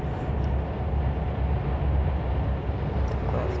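Steady low rumble of a moving bus, engine and road noise, heard from inside the passenger cabin while it drives along the highway.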